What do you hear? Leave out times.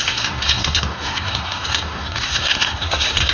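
Gerbil gnawing and tearing a cardboard tube: rapid, irregular crackling and snapping of cardboard being bitten and ripped apart.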